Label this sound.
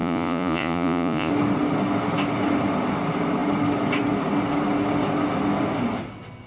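crane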